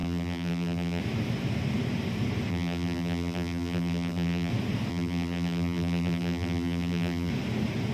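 Steady low hum with a fainter hiss, even throughout, from running machinery in the background.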